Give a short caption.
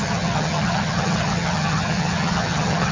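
Waterfall pouring over rock into churning whitewater: a steady, unbroken rush of noise with a deep rumble underneath.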